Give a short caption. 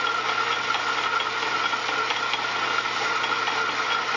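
Mid-to-late-1800s Morse lathe running steadily under power feed, its steel-cutting tool turning a poplar blank down to a 5/8-inch dowel. The machine's constant running noise carries a steady tone throughout, with no breaks.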